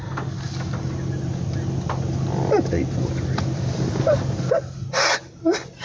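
A man whimpering and sobbing in short, broken cries, with a loud sharp breath near the end, over a steady low hum inside the patrol car.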